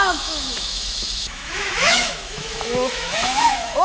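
Small FPV racing quadcopter's motors spinning up and flying off, their whine rising and falling in pitch with the throttle. A steady high hiss cuts off suddenly about one and a half seconds in, and a rushing swell comes about two seconds in.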